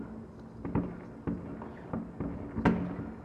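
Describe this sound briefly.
Aerial fireworks bursting across a city.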